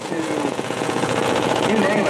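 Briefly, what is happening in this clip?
Junior dragster's single-cylinder engine running at idle, a rapid, even popping that grows louder as the sound fades in.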